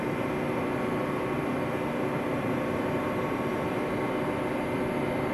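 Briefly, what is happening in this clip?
Peddinghaus TDK 1000/3G beam drill line standing under power, giving a steady machinery hum with several steady tones.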